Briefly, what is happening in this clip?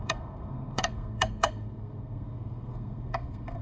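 Light metallic clicks and clinks, about a dozen at uneven intervals, as button-head bolts and a hex driver knock against a metal bash plate while the bolts are fitted. A low steady hum runs underneath.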